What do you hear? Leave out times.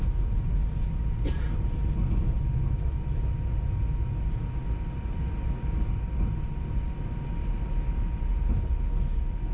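TTC streetcar running along its rails.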